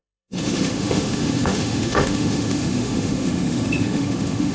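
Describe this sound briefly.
Grated carrot, cashew nuts and seeds sizzling in a frying pan as they are stirred with a wooden spatula, with a few light knocks of the spatula against the pan.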